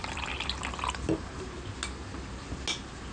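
Brewed tea being poured into a plastic cup for about a second, a short splashing trickle that stops, followed by three sharp clicks.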